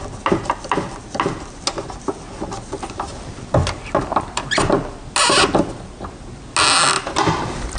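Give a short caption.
Screwdriver tightening bolts into the plastic control valve of an Aquamaster water softener: irregular clicks and creaks as the bolts turn.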